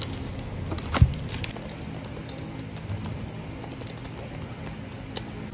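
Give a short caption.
Typing on a compact iPad keyboard: a steady patter of soft key clicks.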